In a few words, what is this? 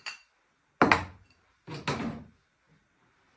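cream siphon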